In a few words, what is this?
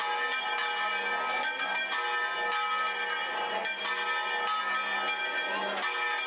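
church bell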